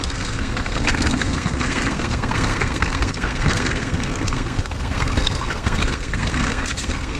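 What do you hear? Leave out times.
Mountain bike running fast down dirt singletrack, heard through a chest-mounted GoPro: wind buffeting the microphone and tyre noise make a steady rush, and frequent clatters and knocks come from the bike jolting over the rough trail.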